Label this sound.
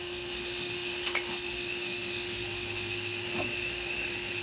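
table saw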